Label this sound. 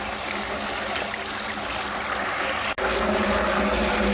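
whirlpool water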